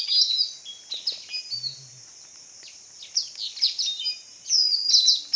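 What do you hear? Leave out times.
Decoy puling (nuri tanau) parrots calling in many quick shrill chirps and whistles.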